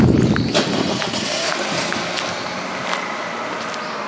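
Footsteps of someone walking on a paved path, with scattered light clicks. A low rumble on the camera microphone comes in the first second.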